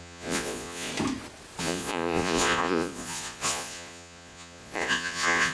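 Irregular clicks, knocks and clatter of a car's indicator and square headlight unit being unclipped and lifted out of the front panel by hand, with the heaviest bursts of handling noise in two clusters mid-way and near the end.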